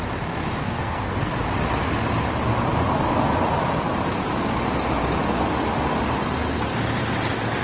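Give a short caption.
Street traffic.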